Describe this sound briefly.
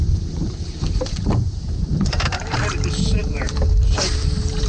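Wind and water noise aboard a bass boat.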